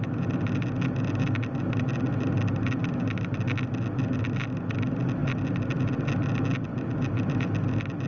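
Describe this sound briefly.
Steady cabin noise of a jet airliner in cruise: the deep, unchanging drone of the engines and the air rushing past the fuselage, heard from inside the cabin.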